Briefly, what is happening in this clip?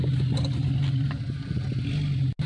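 2001 Jeep Cherokee XJ's engine revving as it crawls over rock ledges.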